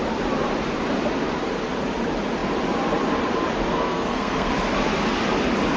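Steady, even rushing noise with no rhythm and no pitch, holding one level throughout.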